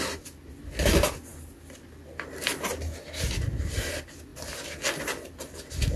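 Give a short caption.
Hands threading and pulling flat shoelaces through the eyelets and under the tongue of a leather sneaker: scattered rustling and scraping of lace against leather, with a few soft low thumps as the shoe is handled.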